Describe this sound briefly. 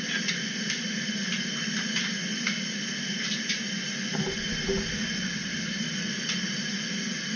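Steady hiss of compressed air rushing into a decompression chamber as it is pressurised for a dry dive.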